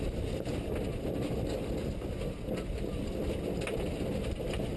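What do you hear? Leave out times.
Strong wind buffeting the microphone aboard a sailboat: a loud, rough, continuous rumble, with a few sharp knocks.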